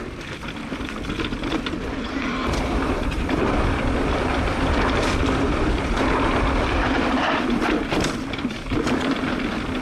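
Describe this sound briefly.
Electric mountain bike running fast down a rough dirt trail: a steady rush of riding noise from tyres on dirt and air past the camera, with frequent sharp knocks and rattles as the bike hits bumps and rocks.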